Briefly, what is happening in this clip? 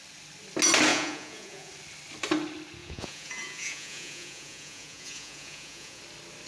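A metal ladle clatters and scrapes against a black kadai as it stirs and turns batter-coated cauliflower deep-frying in hot oil, over a steady sizzle.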